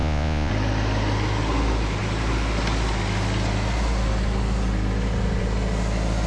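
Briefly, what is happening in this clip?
Heavy diesel engine running at steady revs, an even low drone.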